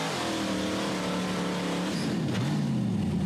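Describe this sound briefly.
A rock buggy's engine revving up and down in repeated throttle bursts as it climbs.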